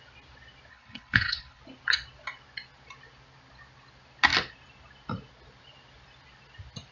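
Handheld plastic meters being handled: a quick run of light clicks about one and a half seconds in, then a sharper knock about four and a half seconds in and a softer one just after, as a meter is picked up and set back down.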